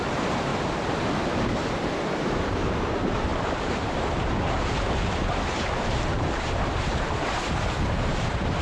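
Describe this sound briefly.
Ocean surf washing and breaking in the shallows, a steady rushing wash, with wind buffeting the microphone.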